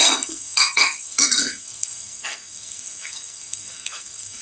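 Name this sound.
stirring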